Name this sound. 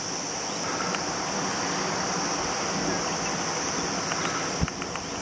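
insects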